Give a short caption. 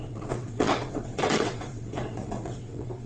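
Fingers pressing and pushing on the plastic side cover of an XYZ da Vinci 3D printer, giving a handful of soft, scattered knocks and clicks over a low steady hum.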